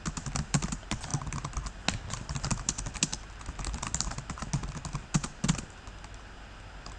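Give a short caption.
Typing on a computer keyboard.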